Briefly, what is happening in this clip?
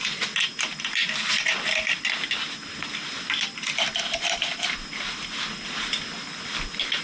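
Hand ratchet clicking in quick runs with short pauses between, as 10 mm bolts are run in on an engine's timing cover, with light metallic clinks among the clicks.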